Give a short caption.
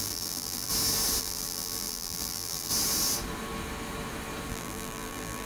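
Ultrasonic tank running, treating the edges of immersed stainless steel parts: a steady high-pitched hiss over a faint hum.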